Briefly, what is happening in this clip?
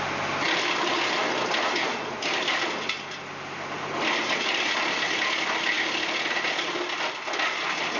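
Tractor-driven BX42S PTO wood chipper running and chipping branches, a loud, continuous mechanical clatter that swells and dips as branches go through the cutter.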